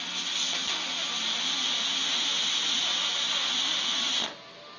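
MIG welding arc from an HTP Pro Pulse 220 MTS welder laying a short tack weld on aluminum: a steady hiss that cuts off suddenly about four and a half seconds in.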